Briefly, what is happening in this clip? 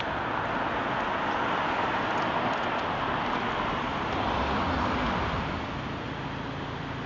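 Street traffic: cars passing, with an A2 class tram approaching.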